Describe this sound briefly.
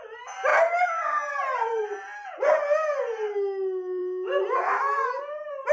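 Two huskies howling together in long, wavering howls, their voices overlapping.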